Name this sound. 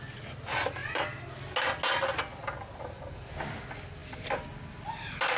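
cookware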